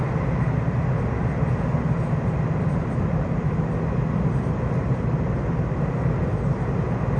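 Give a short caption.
Cabin noise of a Puyuma Express TEMU2000 tilting electric multiple unit running: a steady low rumble and rush of the train in motion, heard inside the passenger car.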